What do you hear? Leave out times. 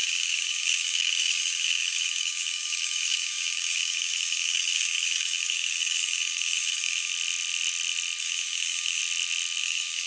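Round column milling machine driving a homemade fly cutter across the cast-iron flange of a Cummins 5.9 12-valve exhaust manifold, facing it flat: a steady, high-pitched cutting sound.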